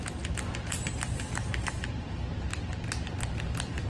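Light, irregular clicks and taps, several a second, from a small makeup stick and fingertips being handled and dabbed on the face, over a low steady hum.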